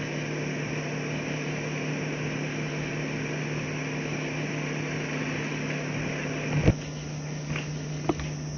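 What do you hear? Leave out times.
Night insects, crickets, chirping in a steady chorus with evenly repeating pulses, over a constant low hum.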